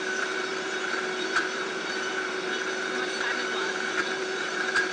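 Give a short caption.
Vitamix Ascent-series blender motor running steadily at high speed (speed 10), blending a thick hazelnut-chocolate nut butter, with a few faint clicks.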